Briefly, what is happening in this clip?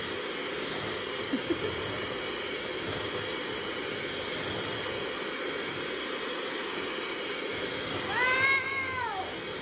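Electric hand mixer running steadily, its twin beaters whisking cake batter in a stainless steel bowl.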